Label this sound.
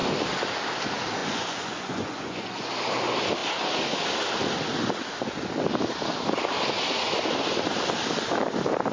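ocean waves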